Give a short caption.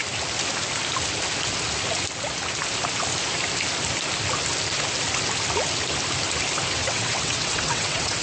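Steady rain falling on the open water of a fish pond: a dense, even hiss of drops hitting the surface, with many small splashes and a few louder drop hits standing out here and there.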